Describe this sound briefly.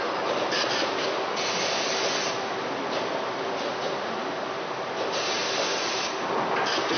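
Robotic car-body assembly line running.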